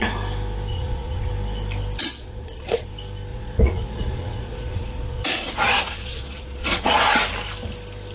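Metal spoon in an enamel pot of pasta: a few scattered clinks and knocks as it is stirred and set down, then two short louder scraping rustles near the end as the pot is handled.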